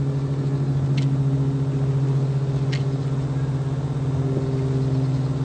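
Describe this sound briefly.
A steady low hum made of a few held tones, with three faint, very short high ticks spread through it.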